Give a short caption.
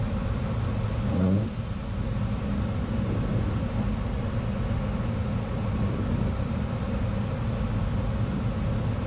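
Steady flight-deck noise of a Boeing 737-800 on approach: rushing airflow over the nose with a low engine and equipment hum.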